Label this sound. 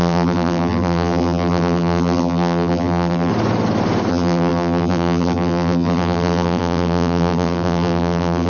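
airboat engine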